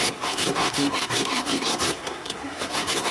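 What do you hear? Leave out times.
A saw cutting wood with fast, regular back-and-forth strokes.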